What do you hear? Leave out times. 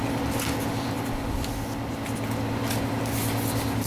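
Hands folding and pressing duct tape over the edge of a paper envelope: a few sharp ticks and light crinkling of tape and paper, over a steady low hum.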